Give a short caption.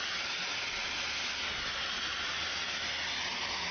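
Multiplaz 3500 steam-plasma torch hissing steadily, with a faint constant whistle, as it heats a cast-iron gear to braze bronze filler onto its worn teeth.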